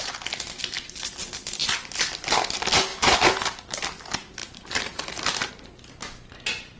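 Foil wrapper of an Upper Deck Series 2 hockey card pack crinkling and crackling as it is torn open by hand. It dies down about five and a half seconds in, with a last few faint crackles.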